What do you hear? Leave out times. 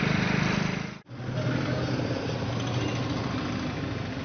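Hero Honda single-cylinder motorcycle engines running while riding, with wind on the microphone.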